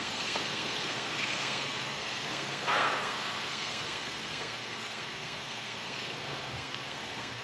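Steady background room noise in a church: an even hiss with a faint low hum, and a brief soft noise about two and a half seconds in.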